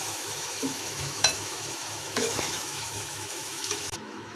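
A wooden spatula stirs and scoops thick mashed eggplant bharta in a hot pan, with a steady low sizzle and a few light knocks. The sizzle stops about four seconds in.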